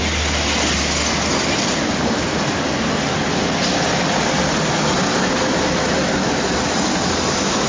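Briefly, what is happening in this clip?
Tatra T3 tram passing close by on street track, its running gear and wheels rumbling over the rails.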